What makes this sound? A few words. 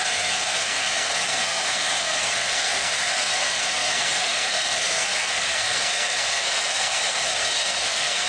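hair dryer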